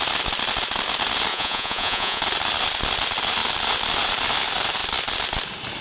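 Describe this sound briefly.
'Amazing' firework fountain by Cutting Edge Fireworks spraying sparks with a loud, steady hiss.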